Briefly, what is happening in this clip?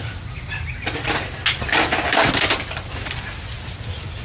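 A few short bursts of rustling and handling noise.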